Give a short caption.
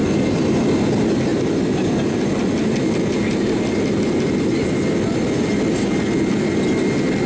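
Steady cabin noise inside a Boeing 767-300ER as it taxis, its turbofan engines running: a low, even rumble with a faint steady high whine over it.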